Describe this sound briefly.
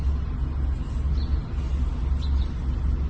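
Phone ringback tone heard over speakerphone as an outgoing call rings.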